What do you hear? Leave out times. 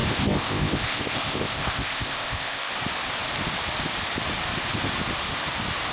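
Steady rushing hiss of water from small waterfalls cascading down a rocky cliff face.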